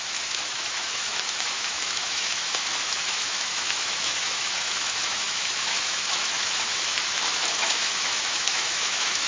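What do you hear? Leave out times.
Steady rain: a dense, even hiss with fine ticks of individual drops.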